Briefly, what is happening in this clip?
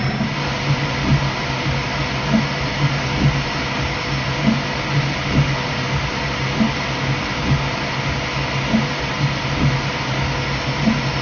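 Creality K1 Speedy FDM 3D printer printing at full speed: a steady whir with short, frequent swells in loudness as the print head makes its rapid moves.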